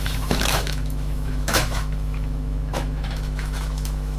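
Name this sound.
plastic bag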